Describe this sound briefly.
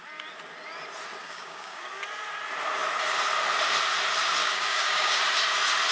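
A car's engine and road noise heard from inside the cabin, sped up by time-lapse so it has a drill-like pitch. The engine holds a steady hum while the car waits in traffic and rises in pitch as it pulls away.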